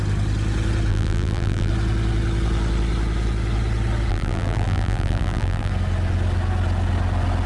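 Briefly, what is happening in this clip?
Boat diesel engines running with a steady low drone that shifts in pitch a few times, more than one engine sounding at once.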